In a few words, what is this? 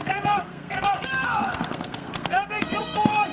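paintball marker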